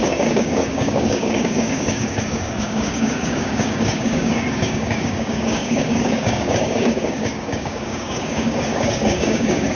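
LHB passenger coaches rolling past close by: a steady rumble of steel wheels on rail, with a run of repeated clicks as the bogies pass over the rail joints.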